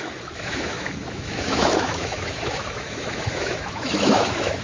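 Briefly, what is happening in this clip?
Gentle lake water lapping at the shore: a soft, even wash that swells a little now and then.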